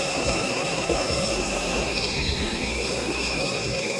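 CNC lathe taking a facing cut on a spinning 3/4-inch stainless steel bar under coolant spray: a steady high whine over a hiss. The whine dips in pitch about two and a half seconds in and comes back up.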